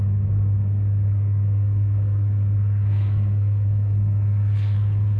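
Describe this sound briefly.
Vehicle engine and exhaust droning steadily, heard from inside the cab while driving.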